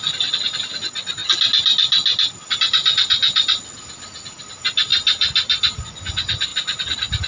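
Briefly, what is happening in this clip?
A frog calling from the swamp.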